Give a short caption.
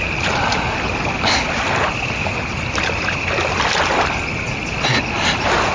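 Water splashing and lapping against a small rowboat, in a few soft bursts.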